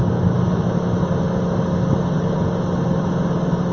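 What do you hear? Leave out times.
Engine idling steadily: an even, low hum that does not rise or fall.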